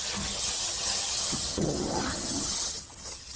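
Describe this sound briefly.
Rustling and crinkling of packaging as the contents are lifted out of the top of a box, a dense hissing noise with a few soft knocks.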